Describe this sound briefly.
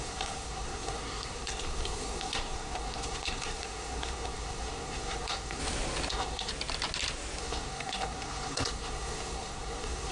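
Typing on a computer keyboard: scattered, irregular keystroke clicks over a faint steady low background hum.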